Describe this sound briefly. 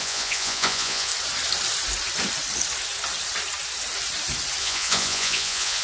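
Ground-beef patties frying in a pan: a steady sizzle with a few faint ticks.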